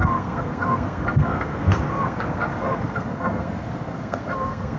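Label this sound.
goose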